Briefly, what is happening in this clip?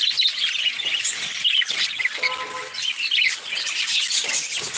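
Budgerigars chattering, a dense run of short overlapping chirps and warbles that never stops.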